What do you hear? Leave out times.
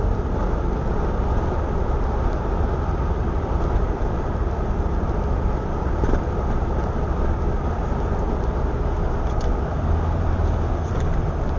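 Triumph Spitfire 1500's 1.5-litre four-cylinder engine cruising steadily at motorway speed, heard from inside the car along with road and wind noise.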